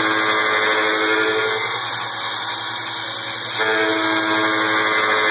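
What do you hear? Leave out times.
Taig CNC mill with a three-flute carbide end mill cutting aluminium.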